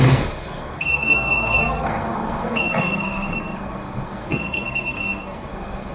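Alphapoc 602R POCSAG pager beeping its message alert on receiving a DAPNET page: a high-pitched beep repeating about every two seconds.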